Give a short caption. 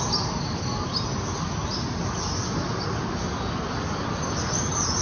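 Small birds chirping in quick, scattered bursts over steady low background noise.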